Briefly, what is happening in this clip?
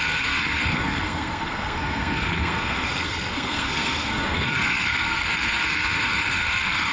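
Airflow rushing over the camera on a paraglider in flight in strong wind.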